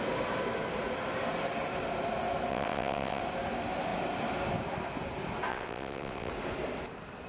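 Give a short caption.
Berlin S-Bahn electric train in motion close by: the electric traction drive whines with several steady tones that drift slowly in pitch, over the rumble of wheels on the track.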